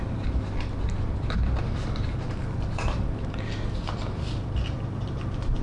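A small cardboard box being picked and pried open by hand: scattered light clicks and scrapes of card and fingernails against the flap, with louder handling noise near the end.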